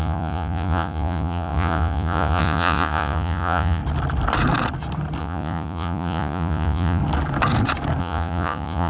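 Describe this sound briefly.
Road bike rolling along paved road, with steady wind rumble on the microphone mounted by the wheel, tyre noise, and frequent small clicks and rattles from bumps.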